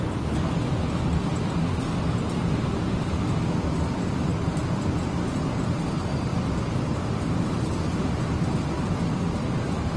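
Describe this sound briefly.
Steady low rumbling background noise, even in level, with no speech.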